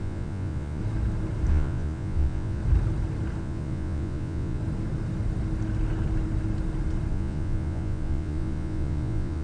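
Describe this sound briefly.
Steady low rumble and hum inside the cabin of an ANA Boeing 777-200 airliner.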